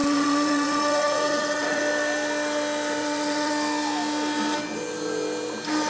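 CNC engraving machine running: the steady whine of the engraving spindle, with motor tones sliding up and down as the cutter traces a circle. Near five seconds in the sound shifts briefly as the head moves on to the next position.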